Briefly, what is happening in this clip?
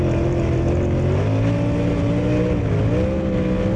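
Winged 410 sprint car's V8 engine at racing speed on a dirt oval, heard from on board the car.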